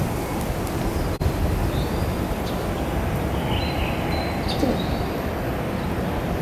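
Outdoor ambience of a steady low rumble, with a few faint, short bird chirps now and then.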